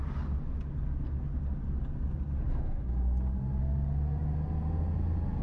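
1953 Chevrolet panel truck's inline six-cylinder engine running while driving, heard from inside the cab. The engine gets louder about three seconds in as it pulls, and a faint whine climbs slowly in pitch as speed builds.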